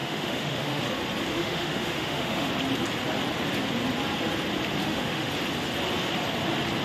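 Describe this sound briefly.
Steady rain falling.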